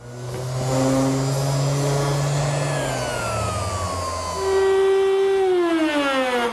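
A single shot from a pneumatic nailer, then a compact laminate trimmer router with a roundover bit running on redwood trim. Its pitch falls as it winds down, it comes back in louder about four and a half seconds in, and it winds down again near the end.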